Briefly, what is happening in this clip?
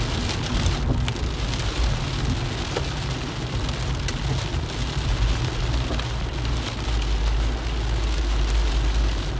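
Rain on a moving car heard from inside the cabin: an even hiss of rain and wet-road tyre noise over a steady low road rumble.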